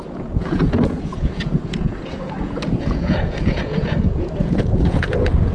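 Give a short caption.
Wind rumbling on the microphone, with scattered clicks and knocks of fishing rods and gear handled aboard a plastic kayak.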